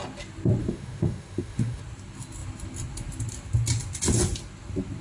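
Kitchen knife cutting sweet potato on a plastic cutting board: a few irregular knocks, with a louder clatter about four seconds in.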